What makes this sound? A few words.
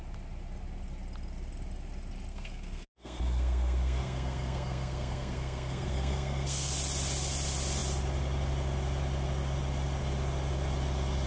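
diesel locomotive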